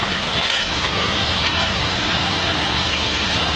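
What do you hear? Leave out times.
Kobelco 200 tracked excavator running steadily under load with a constant engine drone, while its bucket crunches and splinters burnt wooden debris in a continuous crackle.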